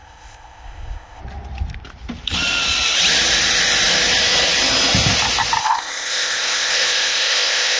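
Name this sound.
drill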